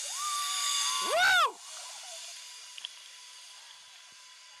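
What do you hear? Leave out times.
Zip line trolley pulleys running along a steel cable: a high whirring hiss with a thin whine that swells as each rider comes closer and drops in pitch as they go past, several passes in a row.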